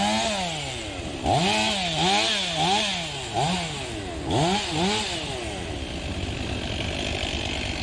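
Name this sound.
chainsaw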